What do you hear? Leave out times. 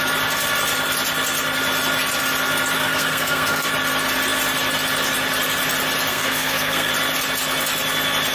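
Disc milling cutter on a CNC milling machine face-milling a C45 steel block: a steady, loud machining sound of spindle whine and cutting noise with several held tones.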